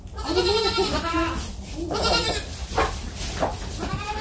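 Goats bleating: two drawn-out bleats in the first half, a couple of knocks about three seconds in, and another bleat starting near the end.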